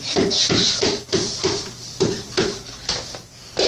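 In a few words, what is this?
movement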